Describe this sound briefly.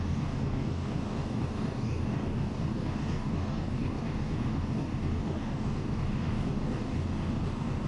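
Aircraft engines running steadily: a loud, deep, even drone with a fast beat.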